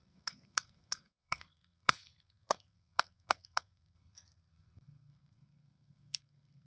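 Half a coconut shell knocking a fire-roasted cashew nut against a wooden plank to crack its charred shell: about ten sharp knocks in quick succession, then a single knock a couple of seconds later.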